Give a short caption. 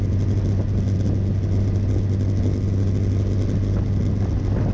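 Motorcycle engine running at a steady cruising speed, a constant low drone that neither rises nor falls, mixed with wind and road noise.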